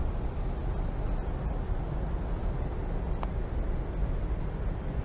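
Steady low rumbling background noise with no distinct events, and a faint click about three seconds in.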